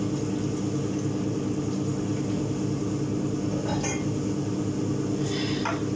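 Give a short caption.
Steady, even hum of a kitchen range-hood extractor fan, with a few sharp clinks of a utensil against a pan on the stove.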